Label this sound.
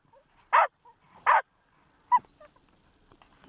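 dog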